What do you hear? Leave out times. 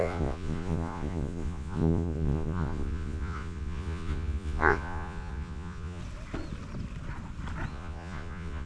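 A dog barking.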